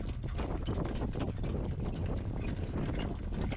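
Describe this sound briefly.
Horse's hooves clip-clopping in a quick, irregular patter over a steady low rumble.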